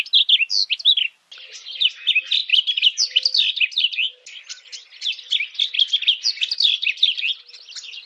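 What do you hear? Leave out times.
Male blue grosbeak singing.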